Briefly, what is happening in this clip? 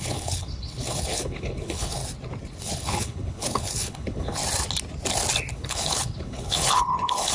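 A toothbrush brushing through a young hedgehog's spines.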